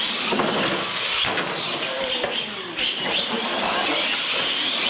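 R/C monster trucks racing on a concrete floor: their motors and drivetrains whine, rising and falling with speed, over tyre noise, with a few sharp knocks as the trucks land off the ramps.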